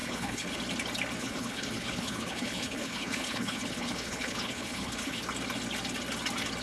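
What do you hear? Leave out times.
Steady running and trickling water of a reef aquarium's water circulation, unchanging throughout, with a low steady hum underneath.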